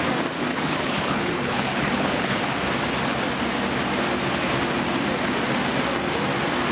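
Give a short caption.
Muddy flash-flood water, thick with stones and debris, rushing steadily across open ground, with a backhoe loader's engine running evenly underneath.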